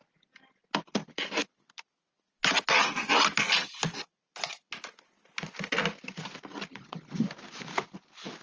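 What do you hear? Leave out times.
Handling noise close to the microphone.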